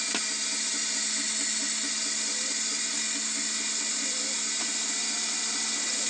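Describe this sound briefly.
Electric tilt-head stand mixer running at a steady speed, beating cake batter in its steel bowl, with a couple of sharp ticks along the way.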